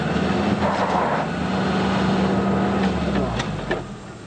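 Suzuki 4x4's engine held at steady revs as its wheels spin in sand, then dropping away about three and a half seconds in.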